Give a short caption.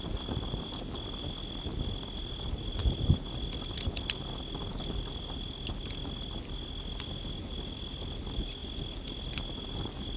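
Crickets chirping in a steady, pulsing high trill over a wood campfire that burns with a soft low rush and scattered sharp crackles and pops.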